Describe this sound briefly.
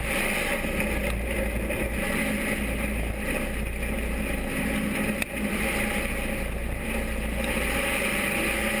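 Dirt-track stock car's engine running hard at racing speed, heard from inside the cockpit, loud and unbroken.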